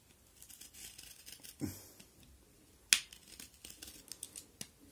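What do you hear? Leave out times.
A sealed hockey card pack being worked open by hand: scattered sharp snips and clicks.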